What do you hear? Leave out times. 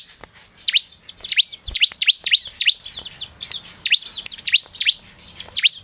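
Bar-winged prinia (ciblek) calling.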